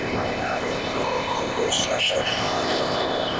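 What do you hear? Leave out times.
Road traffic from a passing convoy of cars, trucks and motorcycles, a steady drone of engines and tyres.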